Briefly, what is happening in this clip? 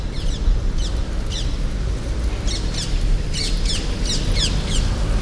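Small birds chirping.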